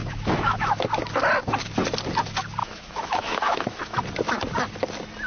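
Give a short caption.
A flock of chickens calling and squabbling as they crowd a feed trough.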